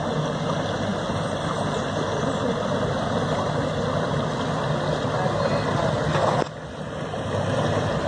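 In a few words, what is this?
motorboat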